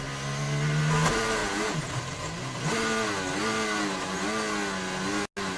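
Red Bull RB18 Formula 1 car's 1.6-litre V6 turbo-hybrid engine heard over the team radio, holding a steady note at first and then rising and falling unevenly, with a brief cut-out of the radio audio near the end.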